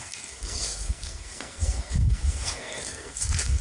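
Mostly quiet, with a few soft, low thuds, the clearest about two seconds in and a weaker one near the end.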